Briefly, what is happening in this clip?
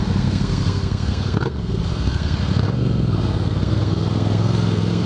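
Motorcycle engine running while riding slowly through city streets, heard from the rider's own bike.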